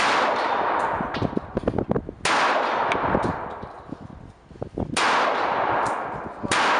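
Four shots from a Springfield XD .45 ACP pistol fired slowly at uneven intervals, each one echoing and fading over about two seconds under the roof of a covered range. Light clinks and clicks sound between the shots.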